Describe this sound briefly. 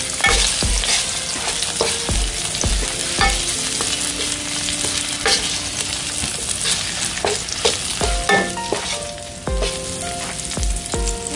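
Tomato and shallots sizzling in hot oil in a pot while being stirred, the utensil knocking against the pot several times.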